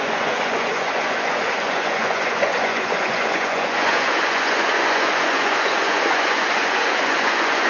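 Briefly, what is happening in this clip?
A small rocky mountain brook running over stones, a steady rush of water that changes abruptly a few times.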